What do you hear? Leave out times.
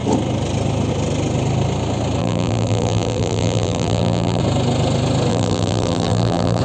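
Mahindra 275 DI tractor's three-cylinder diesel engine running steadily as the tractor works through a flooded paddy field on cage wheels.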